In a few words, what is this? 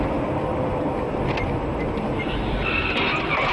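car interior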